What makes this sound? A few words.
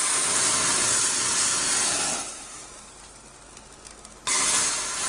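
sizzling tempering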